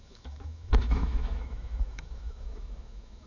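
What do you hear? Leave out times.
A 10-go (about 30 cm) aerial firework shell.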